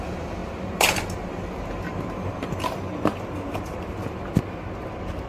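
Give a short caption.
Plastic toy fishing game pieces knocking together: scattered light clicks and taps.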